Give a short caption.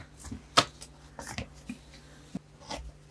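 Spreader scraping and working grey filler paste on a card, a dense run of small scrapes and clicks.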